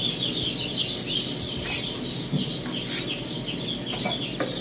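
Many chicks peeping together in a steady chorus of short, high cheeps, with a few light clicks from handling on the bench.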